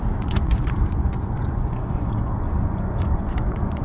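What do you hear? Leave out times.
Scattered light clicks and crinkles from live blue crabs being pulled about in a plastic bag with metal tongs, over a steady low rumble.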